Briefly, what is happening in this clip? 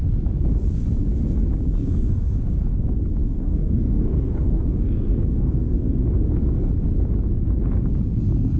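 Airflow from a tandem paraglider in flight buffeting an action camera's microphone: a loud, steady, low rumble of wind noise.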